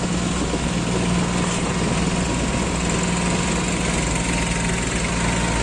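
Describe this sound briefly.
John Deere tractor's diesel engine running steadily under heavy load, pulling a fully loaded trolley.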